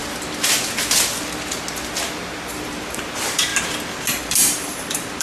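Windshield wiper arms and blades being handled: scattered light metallic clicks and clacks, about eight over six seconds.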